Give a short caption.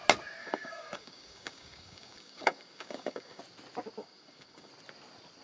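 Knife chopping animal meat and bone on a wooden chopping block.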